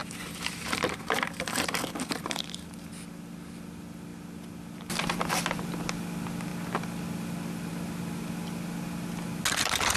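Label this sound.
plastic container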